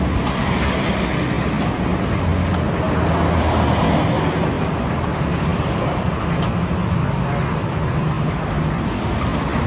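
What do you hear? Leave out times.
Street traffic noise on a wet road.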